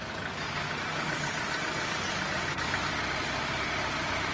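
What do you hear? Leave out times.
A heavy vehicle's engine runs steadily.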